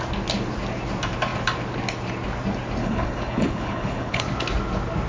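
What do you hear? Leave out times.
Light, irregular clicks of a hand tool turning a hex bolt on the wheel mounting bracket of a Ninebot Mini self-balancing scooter.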